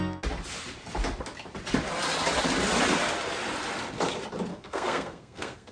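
Seed-starting tray with a clear plastic humidity dome being slid onto a shelf: faint scraping of plastic on plastic with a few light taps and knocks.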